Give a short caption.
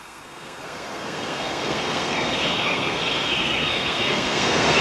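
Sea surf rushing, fading in from quiet and building to a loud, steady wash, with many short high-pitched cries over it.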